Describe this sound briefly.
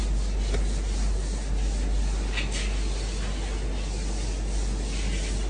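Felt whiteboard eraser rubbing across a whiteboard, wiping off marker writing.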